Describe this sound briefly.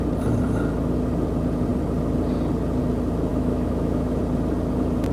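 Steady low hum inside a van cabin, with a faint steady tone through it.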